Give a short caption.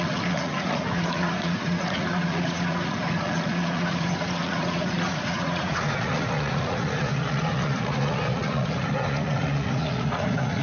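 Water sloshing and trickling as wet mud is washed by hand in a large metal pan dipped in a shallow pool, panning the sludge.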